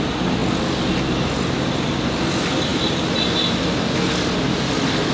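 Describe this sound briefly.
Boat's outboard motor running steadily at low speed, dragging a magnet-fishing line along the riverbed.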